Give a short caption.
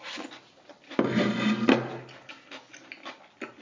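Close-miked eating: chopsticks and a spoon clicking and scraping on a ceramic plate, with chewing of jjajang ramyeon.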